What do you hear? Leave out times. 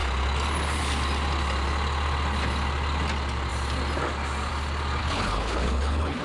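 Peterbilt cabover truck's diesel engine pulling away, its pitch rising and falling as it works up through the gears.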